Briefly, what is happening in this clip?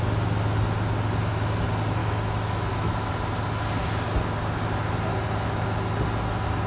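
Fire apparatus engines running steadily, a low hum.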